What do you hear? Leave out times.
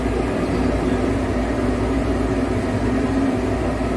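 Steady drone of running machinery.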